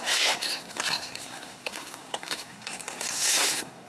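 Two quick zipper pulls on a clear plastic pouch, one at the start and one near the end. Light clicks and rustles of paper and plastic fall between them.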